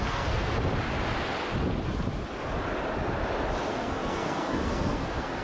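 Wind buffeting the microphone in gusts, over the rush of moving water.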